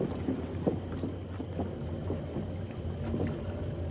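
Waterside ambience on a wooden dock: a low steady hum with water lapping and soft, irregular knocks scattered throughout.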